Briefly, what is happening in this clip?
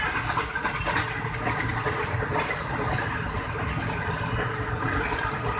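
Steady running noise of a moving passenger train, heard from inside the coach.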